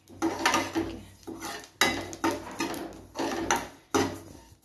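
Steel spatula scraping and stirring sesame seeds around a non-stick kadhai as they dry-roast, the seeds swishing with each stroke. It makes a quick, uneven run of scrapes, roughly two a second.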